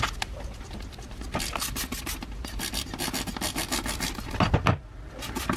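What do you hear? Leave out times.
Hand-cleaning a metal angle-grinder gear housing and its parts: cloth and brush rubbing and scrubbing in quick strokes, with a few sharp knocks of metal parts against a plastic tub and some sloshing of liquid.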